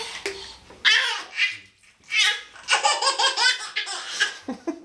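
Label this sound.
baby laughter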